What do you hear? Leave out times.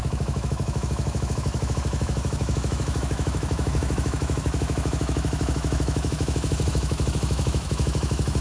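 Yamaha WR250X's 250 cc single-cylinder four-stroke engine idling steadily through an FMF aftermarket silencer.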